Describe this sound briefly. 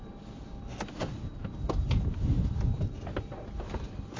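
Scattered clicks and knocks of cockpit switches and handling in a small aircraft's cabin with the engine stopped.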